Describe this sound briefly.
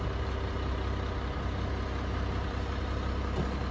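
Garbage truck's engine running with a steady low rumble.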